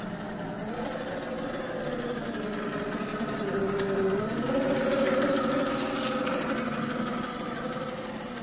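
Axial SCX10 III RC crawler's 2300kv brushless motor and geared drivetrain whining as it crawls, the pitch rising and falling with the throttle, loudest as the truck passes close about halfway through.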